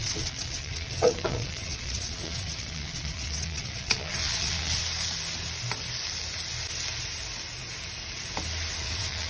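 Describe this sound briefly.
Sliced shallots, garlic and red chillies sizzling in hot oil in a wok while being stirred.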